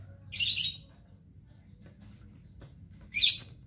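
A bird chirping in two short bursts of high notes, about half a second in and again near the end, with a few faint clicks from parts being handled in between.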